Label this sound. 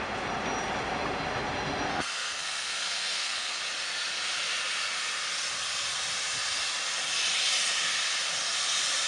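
steam locomotive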